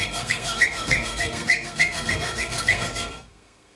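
Small hacksaw cutting through a square steel tube, with steady back-and-forth rasping strokes about three a second. The sawing stops abruptly near the end.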